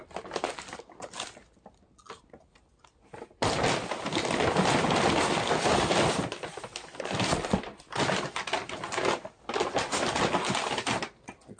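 Brown paper takeout bag rustling and crinkling as food is pulled out of it, with a few light knocks against the table. It goes quiet for a moment about two seconds in, then the crinkling picks up again and runs on.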